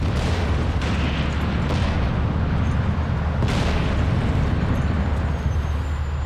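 Rock blasting with explosive charges: a deep, continuous rumble of detonations and falling rock, with sharp cracks near the start and again partway through.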